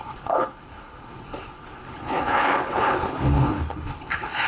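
A plastic Play-Doh tub and its dough being handled on a table: a sharp tap about half a second in, then a scraping rustle, a soft thud and a few light clicks.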